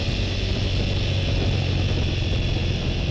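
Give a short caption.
Motorcycle engine running steadily while riding along, heard from a helmet camera, with a steady rush of road and wind noise.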